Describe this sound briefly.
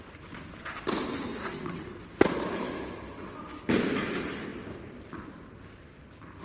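Tennis rally in a reverberant indoor hall.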